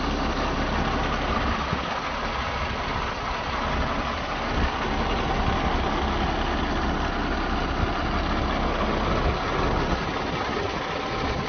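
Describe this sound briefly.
MAN TGS 26.440 truck's diesel engine idling steadily.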